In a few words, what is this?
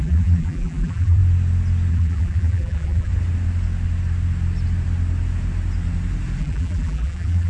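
boat engine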